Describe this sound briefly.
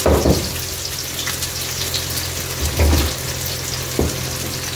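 Chopped onion and cumin frying in hot oil in a wok, a steady sizzle. A few sharp clanks of steel utensils and bowls cut through it.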